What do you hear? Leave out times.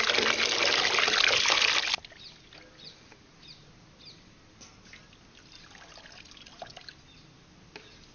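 Water pouring into a steel bowl of minced chicken to wash it, splashing loudly.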